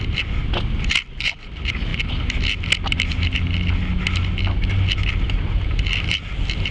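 Wind rumbling on the microphone of a handheld camera carried on foot: a steady low rumble that drops out briefly about a second in, with many scattered clicks and taps over it.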